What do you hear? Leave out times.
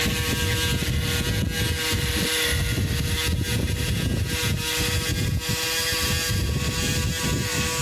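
Electric motors of an RC model tractor and its mower.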